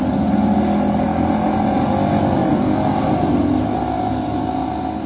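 Small outboard motors pushing jet-ski-style boats, running steadily and growing quieter near the end.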